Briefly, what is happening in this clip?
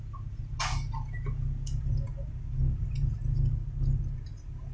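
Toyota Kijang Innova engine running, heard from inside the cabin as a low steady rumble with a few clicks, its misfire just repaired.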